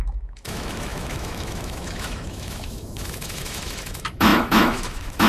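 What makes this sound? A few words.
gunfire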